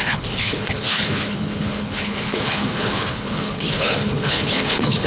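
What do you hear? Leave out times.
Rubbing and scraping handling noise, with a few sharp knocks, as a hand-held camera is moved about under a car on a lift, over a faint steady low hum.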